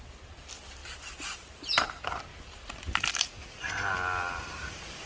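A farm animal calling once, a wavering call about a second long, after a few sharp clicks and knocks.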